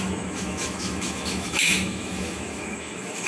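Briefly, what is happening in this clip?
A knife cutting the rind off a whole pineapple.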